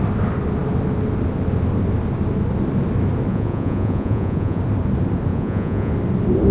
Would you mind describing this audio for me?
City Terrace Night 3
Sound from a city rooftop. Recorded stereo with AB Omni mics.
ambience, field-recording, street, city, urban, rooftop, noise